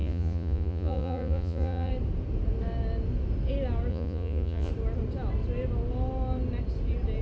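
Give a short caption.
Busy underground railway station and train.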